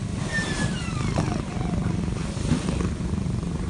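A domestic cat purring, faint and steady.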